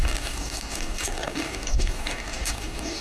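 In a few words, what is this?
eating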